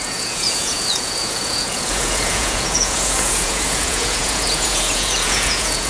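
Natural ambience of insects trilling steadily, with a few short bird chirps. About one and a half seconds in, a broader, even hiss with a low drone underneath takes over.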